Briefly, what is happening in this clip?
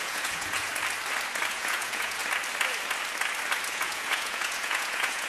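A large audience applauding, breaking out suddenly after a silence and going on steadily.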